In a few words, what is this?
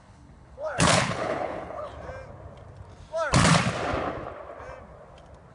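rifle volley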